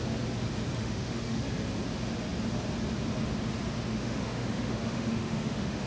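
A steady low hum over a constant, even rushing noise.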